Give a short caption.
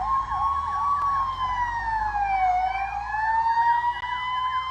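Ambulance sirens sounding together.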